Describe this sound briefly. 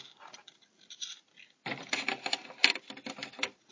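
Scratching and clicking handling noise as small plastic toy figures are moved about by hand.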